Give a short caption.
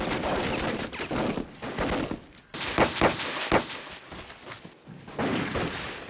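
Staged film battle soundtrack: volleys of gunfire in irregular bursts.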